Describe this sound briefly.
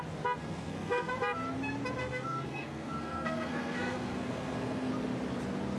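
A column of Honda Gold Wing touring motorcycles riding past with their engines running steadily.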